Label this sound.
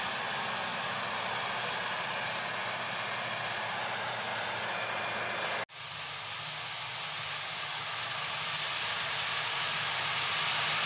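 tractor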